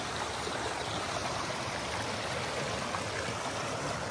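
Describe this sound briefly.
Shallow rocky river flowing over stones.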